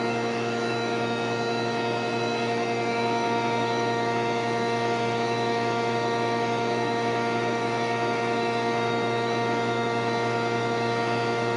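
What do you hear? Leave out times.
Spindle shaper with its power feeder running: a steady, even machine hum made of several constant tones, with no change in pitch or level.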